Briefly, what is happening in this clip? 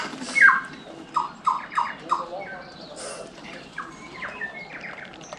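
Tūī singing.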